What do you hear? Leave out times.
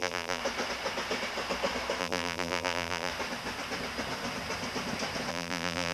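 Small steam locomotive working a train at low speed.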